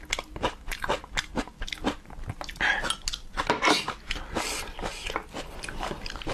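Close-miked crunchy chewing of crisp, raw golden thread melon (spaghetti squash) strands: a steady run of short crunches, two to three a second, with a longer rustling stretch around the middle.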